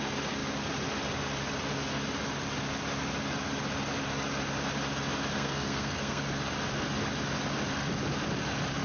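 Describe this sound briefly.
Rice combine harvester's engine and harvesting machinery running steadily at a constant pitch while it cuts lodged rice.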